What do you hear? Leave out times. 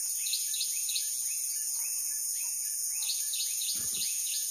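Insect chorus.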